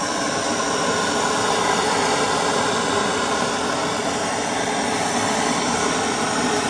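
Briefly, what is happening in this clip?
Air-pressurised diesel burner of a homemade stove burning under a pot, with a steady, even rushing hiss from the fuel jet and flame. It works with no blower fan, the diesel being forced to the burner by air pressure in the tank.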